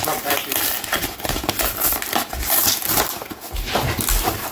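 A parcel being unpacked by hand: irregular crinkling and rustling of packaging, with scattered small taps and clicks.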